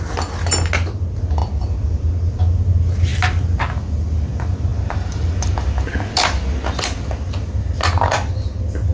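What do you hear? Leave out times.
Scattered clicks and knocks of hard plastic and metal parts being handled: a rotary hammer's interchangeable chuck head and drill bits being fitted and set down, over a steady low hum.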